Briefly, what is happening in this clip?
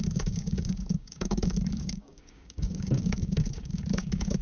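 Typing on a computer keyboard.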